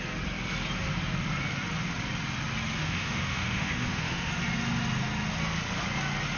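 Small motorcycle engine running steadily while riding, with wind and road noise.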